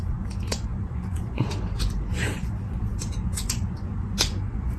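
Plastic Lego bricks being handled and pressed together: a scatter of small clicks and taps, the sharpest one about four and a half seconds in.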